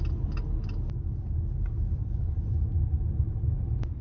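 Car driving, heard from inside the cabin: a steady low rumble of road and engine noise. There are faint quick ticks in the first second, and a sharp click about a second in and another near the end.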